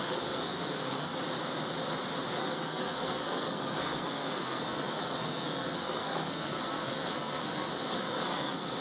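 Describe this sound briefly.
Miyano LM-21 four-spindle CNC turning center running with its 8-inch chucks spinning: a steady, unchanging machine noise.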